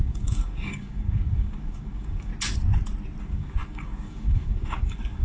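Close-miked chewing of a mouthful of mushroom, with wet mouth clicks and smacks. A single sharp click stands out about two and a half seconds in.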